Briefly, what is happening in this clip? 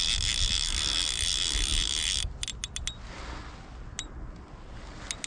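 Click-and-pawl fly reel ratcheting as a hooked rainbow trout pulls line off it, in several runs.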